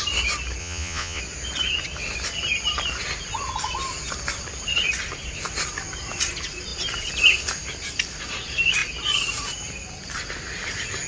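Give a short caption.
Birds calling and chirping, many short calls scattered throughout, over a steady high trill of insects, with occasional faint clicks.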